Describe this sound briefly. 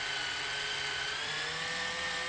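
Power drill turning a 0.25-inch reamer to clear powder coating out of a fuselage tab's bolt hole for a seatbelt mount.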